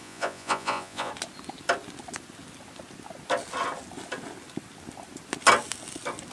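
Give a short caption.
Campfire crackling under a rump steak on a wire grill, with irregular sharp pops and cracks.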